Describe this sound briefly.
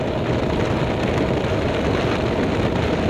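Vehicle climbing a mountain road, heard from an onboard camera: a steady rush of engine and wind noise with a faint running tone.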